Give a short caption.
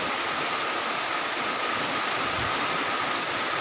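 Rain falling steadily on clay-tile roofs, a constant even hiss that neither swells nor fades.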